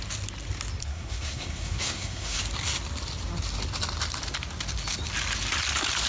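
Dry fallen leaves crackling and rustling as monkeys move over the leaf litter: scattered small crackles, then a louder burst of rustling about five and a half seconds in as a monkey scampers across the leaves.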